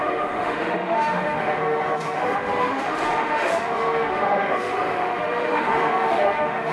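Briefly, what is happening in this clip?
Change ringing on a heavy ring of church bells, mostly cast by Thomas Rudhall in 1773 with a tenor of about 21 cwt in D, heard from the ringing chamber below the bells. The bells strike one after another in an unbroken stream of changing rows. These bells are known as oddstruck, which makes them hard to strike evenly.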